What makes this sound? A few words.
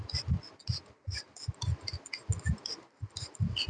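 rustling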